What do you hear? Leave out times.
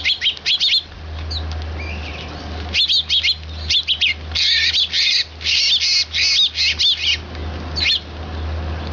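Eurasian tree sparrows chirping in short, high notes, singly and in quick twos and threes.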